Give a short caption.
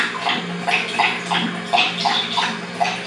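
A dog lapping water from a bowl.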